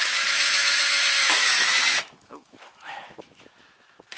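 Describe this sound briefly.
Cordless drill driving screws into a steel roofing ridge cap.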